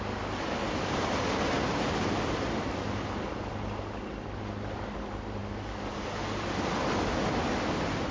淡水觀海長提, New Taipei City - Wave of sound
Wave of sound
Zoom H2n MS+XY
Tamsui District, New Taipei City, Taiwan